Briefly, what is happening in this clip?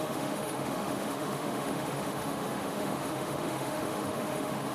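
Printing and paper-handling machinery running with a steady mechanical noise while printed sheets travel along a conveyor and over rollers.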